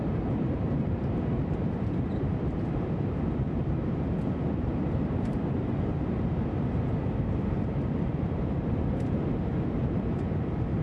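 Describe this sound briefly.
Airbus A320 cabin noise on approach, heard from a window seat beside the engine: a steady, even rumble of engine and airflow with a faint steady hum above it.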